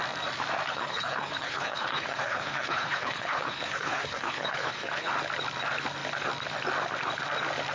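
Mother dog licking and nibbling at a newborn puppy: a run of quick, irregular wet smacking and clicking sounds as she clears the birth sac and rubs the just-born puppy to stimulate it.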